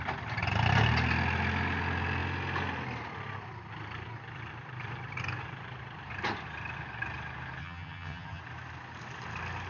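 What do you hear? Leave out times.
Kubota L4018 tractor's four-cylinder diesel engine working under load while it pushes dirt with its front blade. The engine note rises and falls, surging louder several times as the tractor drives into the pile.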